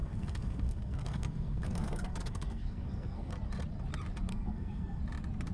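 Low rumble of wind on the microphone with scattered sharp clicks and ticks, and a short sharp knock right at the end.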